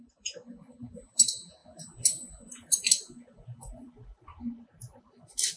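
A ratchet wrench and small steel parts clicking and clinking as the bracket bolts on a CNC router spindle are undone by hand. The sounds come as sharp, separate clicks, several in a cluster about three seconds in.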